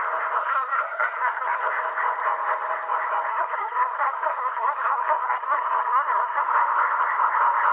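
Steam locomotive sound from an HO scale brass locomotive's Soundtraxx Tsunami2 DCC decoder, played through the model's small speaker: steady, rapid exhaust chuffing as the engine runs, with a thin, tinny tone.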